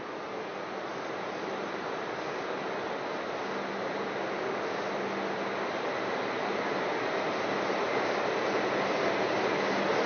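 E5 series shinkansen pulling out of the station, its running noise of motors and wheels growing steadily louder as it gathers speed past the platform.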